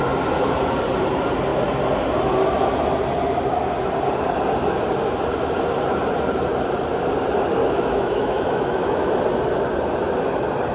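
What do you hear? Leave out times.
Kawasaki 7000-series metro train pulling out of an underground station.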